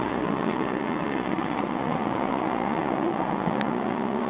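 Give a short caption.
An engine running steadily, its pitch wandering slowly up and down over a rushing noise.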